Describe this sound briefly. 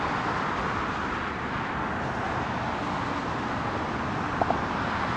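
Road traffic hiss from vehicles passing on the causeway.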